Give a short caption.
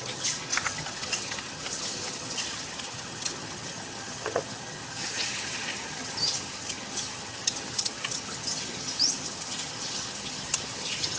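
Battered water spinach leaves frying in shallow oil in a pan: a steady sizzle peppered with frequent small crackling pops.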